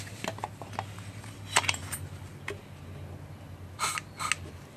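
Short hisses of a WD-40 aerosol can sprayed through its straw into a cylinder head's ports, with light clicks and knocks as the head and straw are handled over a plastic tub. There is a brief hiss cluster a little under two seconds in, and another about four seconds in.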